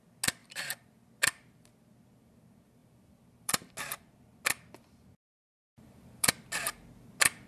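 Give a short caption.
Canon 5D DSLR shutter fired with the lens on and without the mirror.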